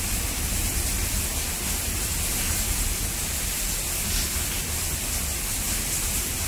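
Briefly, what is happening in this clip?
Steady hiss of falling rain during a thunderstorm, with a low rumble underneath.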